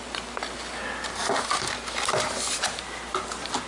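Light clicks, taps and rustles of the box set's book and packaging being handled and moved on a tabletop.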